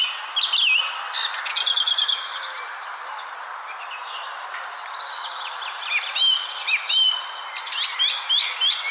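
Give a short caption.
Many small songbirds chirping and trilling in quick, overlapping calls over a steady soft wash of sea, with a thin constant high tone like an insect's drone.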